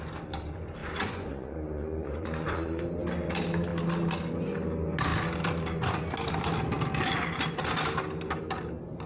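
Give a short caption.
Scattered clacks and knocks of a stunt scooter on a tarmac street: wheels rattling over the rough surface and the deck and bars knocking down during tricks.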